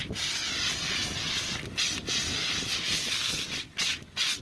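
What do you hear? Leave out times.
Compressed-air foam hissing out of an Intelagard Macaw backpack CAF nozzle onto burning tires, with a low rumble underneath.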